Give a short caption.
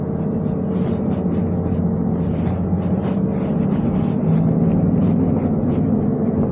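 2023 Toyota Sequoia TRD Pro's twin-turbo V6 hybrid powertrain pulling away at crawling pace on an off-road track.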